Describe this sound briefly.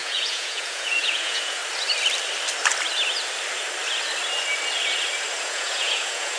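Birds chirping and calling over a steady background hiss.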